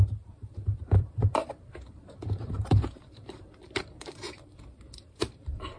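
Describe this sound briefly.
Fluffy slime being squished and pressed by hand into a small plastic jar, giving a run of irregular small pops, clicks and crackles.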